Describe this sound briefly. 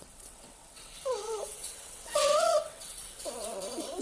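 A poodle moaning in short wavering calls, several times in a row, as air is blown on her head.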